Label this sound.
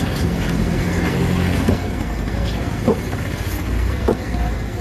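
ambient noise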